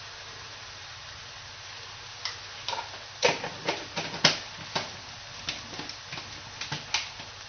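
Satay paste mixture frying gently in a wok, a steady low sizzle. From about two and a half seconds in, a run of sharp clicks and taps as a spoon and a plastic spice jar are handled.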